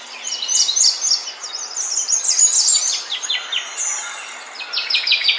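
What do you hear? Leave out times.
Birds singing.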